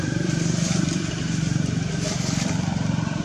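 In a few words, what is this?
engine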